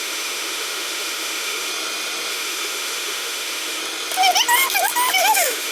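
A steady hiss, then about four seconds in a dog whines in high, wavering, rising-and-falling tones for about a second and a half.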